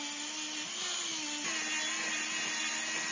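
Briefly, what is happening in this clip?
Angle grinder with a wire cup brush scouring rust off a cast-metal electric motor end cover. Its motor whine sags and recovers over and over as the brush is pressed onto the metal and eased off.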